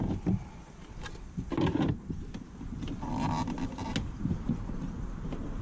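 Hard plastic knocks as a trolling motor's mount is handled and seated in a kayak's hatch, the loudest a double knock about one and a half seconds in. A short steady whirr sounds about three seconds in.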